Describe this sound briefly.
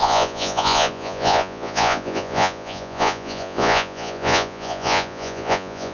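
Close-miked chewing of crispy battered fried food.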